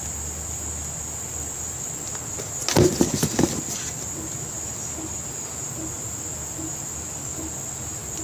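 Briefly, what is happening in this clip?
Handling noise as the shoe and camera are moved close.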